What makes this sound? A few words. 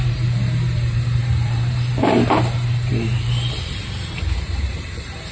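machine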